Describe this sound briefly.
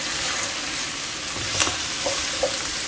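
Diced lamb, potatoes and carrots sizzling in a hot pot while being stirred with a silicone spatula, with a few sharp clicks of the spatula against the pot.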